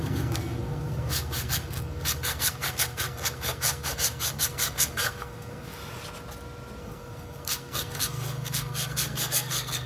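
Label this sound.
saw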